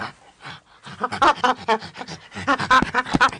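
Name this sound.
chimpanzee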